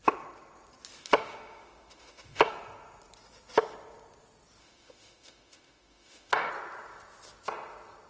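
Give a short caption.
A kitchen knife chopping on a wooden cutting board.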